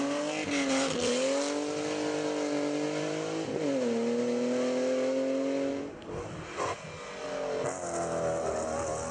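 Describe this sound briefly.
Hillclimb racing cars' engines revving hard, several cars in turn, the pitch climbing and dropping sharply again and again through gear changes and braking for the bends.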